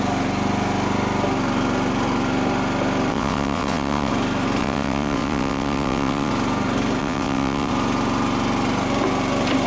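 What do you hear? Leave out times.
Small gas engine of a Red Rock mini towable backhoe running steadily under load, driving the hydraulics as the boom and bucket dig. A few brief scrapes and knocks come from the bucket working mud and rock.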